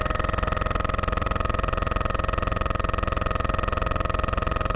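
Helicopter in flight, heard from inside the cabin: steady, loud engine and rotor noise with a constant high whine and a fast, even beat.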